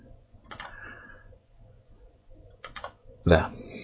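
Two short, sharp computer mouse clicks about two seconds apart, over faint room tone.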